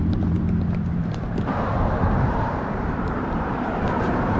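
Road traffic on a busy street: a steady engine hum, then the tyre rush of passing cars that starts about one and a half seconds in and swells and fades.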